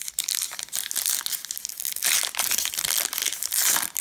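Foil Donruss Optic basketball card pack being torn open at its crimped seal and crinkled in the hands, with irregular bursts of crackling that are loudest in the second half.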